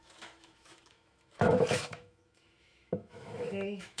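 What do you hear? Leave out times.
Kitchenware knocking on a wooden board.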